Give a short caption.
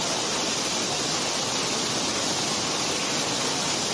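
Loose river rock pouring steadily down an unloading chute from a barge hold onto a conveyor belt, a continuous, even rushing noise.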